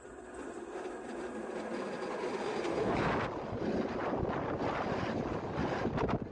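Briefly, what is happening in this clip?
Electric train passing directly over the rails at track level: wheels rumbling on the track, with repeated clicks as the wheelsets roll overhead.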